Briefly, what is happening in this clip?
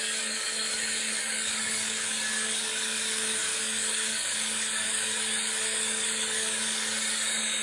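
Multi-spindle CNC wood-carving router with its spindles running and the bits cutting into wooden blanks: a steady machine whine over a dense, even cutting noise.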